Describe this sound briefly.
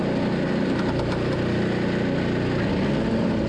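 Tecumseh Snow King 5 hp single-cylinder engine of a Craftsman 522 two-stage snowblower running steadily.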